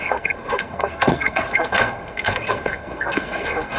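Jumbo golden coturnix quail giving short, soft peeping calls and shuffling in a hutch, with a few light clicks and a dull knock about a second in.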